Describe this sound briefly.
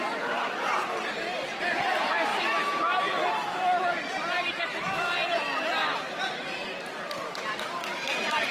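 Crowd babble in a large hall: many overlapping voices talking and calling out at once, with no single speaker standing out.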